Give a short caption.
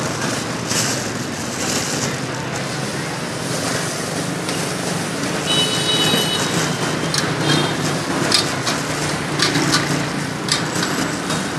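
Steady street traffic noise, a continuous low rumble of passing engines.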